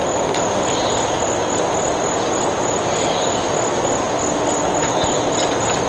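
A constant high, thin insect drone over a steady, even outdoor background rumble, with a couple of faint ticks.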